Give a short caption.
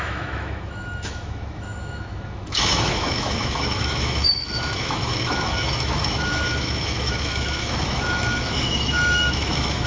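Fire department aerial ladder truck's diesel engine running steadily as it backs into the station bay.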